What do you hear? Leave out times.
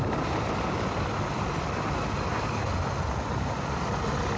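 ATV engines running, their revs rising and falling several times.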